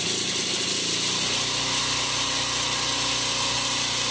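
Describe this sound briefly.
Single-cylinder air-cooled 186FA diesel engine running on filtered waste vegetable oil.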